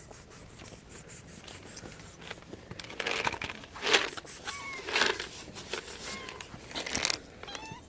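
Street cats meowing, short bending calls once around the middle and several more in quick succession near the end. Between them come scuffing and rustling noises, the loudest a sharp rustle about three and a half seconds in.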